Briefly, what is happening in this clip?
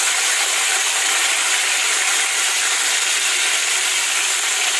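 Tuna steaks sizzling steadily in hot oil in a nonstick frying pan, with light scrapes and taps of a plastic slotted spatula as the pieces are turned.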